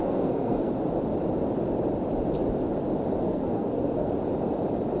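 Steady rushing wind noise on the microphone, an even low rumble with no distinct events.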